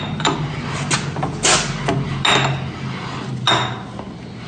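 Metal clicks and clanks from a 6-inch Vevor milling vise as its handle is cranked to run the jaw. There are about six sharp, irregular clicks, and two of the later ones ring briefly.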